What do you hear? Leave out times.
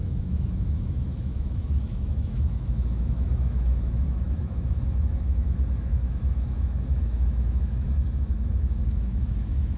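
Steady low rumble of engine and road noise inside the cabin of a moving car.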